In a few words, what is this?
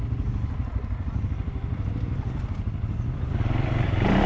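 ATV engine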